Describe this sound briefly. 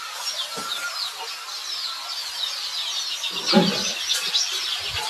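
Many small birds chirping together in the trees, a steady chorus of short high chirps.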